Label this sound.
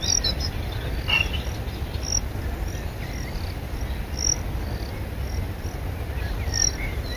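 sea waves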